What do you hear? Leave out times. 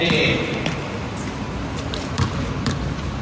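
Basketball bouncing and being dribbled on a court, repeated sharp thuds, with players shouting to each other at times.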